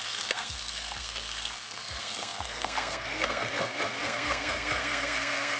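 Diced vegetables sizzling in a frying pan as they are stirred, with a clack or two of the utensil. About two and a half seconds in, a personal-size cup blender starts up on tomato and chipotle sauce, its motor pitch wobbling up and down several times before settling into a steady whine as the sauce turns liquid.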